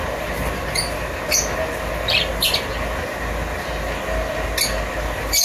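Rosy-faced lovebirds giving short, shrill chirps, about six of them spaced out over a few seconds, the last the loudest.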